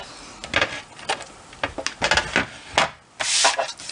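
Plastic scoring board and card stock being handled on a cutting mat: a run of light knocks and clatters as the board is set down and positioned, then a short scraping rub as the card is slid into place.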